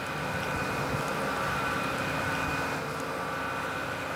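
A steady machine hum with a few high whining tones held above it.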